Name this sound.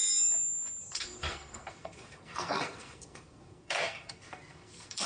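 impact wrench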